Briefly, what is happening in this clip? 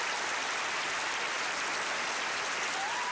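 Audience applauding and cheering, with two whistles from the crowd.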